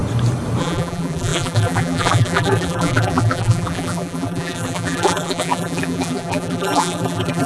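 Newborn Boxer puppies stirring, with small wet mouth and shuffling sounds and two short, sharp squeaks about five and six and a half seconds in, over a steady low hum.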